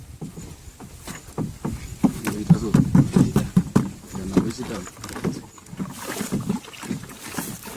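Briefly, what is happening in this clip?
Several people talking in bursts, with short scraping and splashing strokes between them as a hand brush scrubs the ribbed mat of a gold concentrator box and water runs off into a plastic tub.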